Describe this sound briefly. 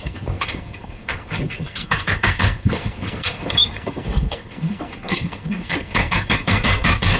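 Hand screwdriver working the hinge screws of a gun safe: quick runs of small clicks and scrapes of the tip in the screw heads and metal hinges, in several spells with short pauses between.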